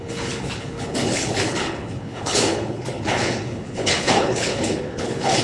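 Irregular rustling and scraping noises with a brief dropout just after the start.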